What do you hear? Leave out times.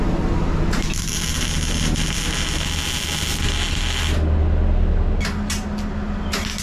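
Arc welder tack-welding steel tabs to a steel wheel rim.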